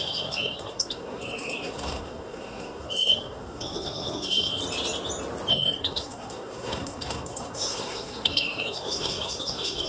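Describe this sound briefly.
European goldfinches at the nest.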